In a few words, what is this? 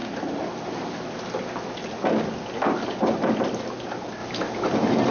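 dishwasher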